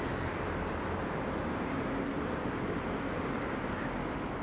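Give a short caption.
Steady rumble of distant road traffic and engines with a low hum underneath.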